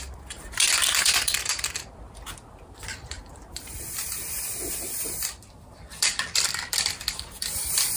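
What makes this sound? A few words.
spray can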